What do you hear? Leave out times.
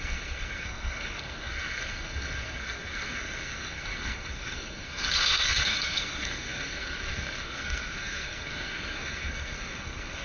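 Skis hissing steadily over packed snow while being towed up a T-bar lift.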